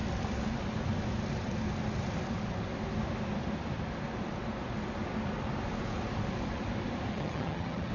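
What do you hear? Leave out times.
Sasara snowplow tram running along snow-covered rails with its rotating bamboo brooms sweeping snow, a dense rumble that slowly fades as it moves away.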